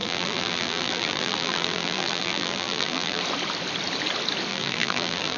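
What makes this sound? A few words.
creek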